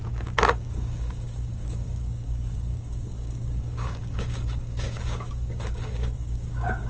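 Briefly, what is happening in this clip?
Light clicks and taps of small painted wooden craft pieces being picked up, set down and slid about on paper over a hard countertop.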